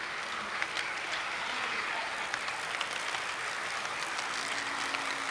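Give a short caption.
HO scale model freight cars rolling along the track close by, a steady rushing rattle of small metal wheels on rail with scattered light clicks.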